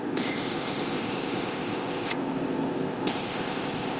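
High-pitched electrical hiss with several steady whining tones from a high-voltage spark-gap circuit, switching on shortly after the start, cutting off with a click a little past two seconds in, and coming back about a second later.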